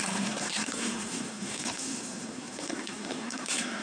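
Clear plastic bag around a model kit's clear-parts sprue crinkling and rustling as it is handled, with a few sharp crackles: one at the start, one about a second in and one near the end.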